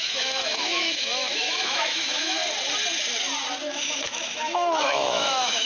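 Several children talking at once, too overlapped to make out words, over a steady hiss.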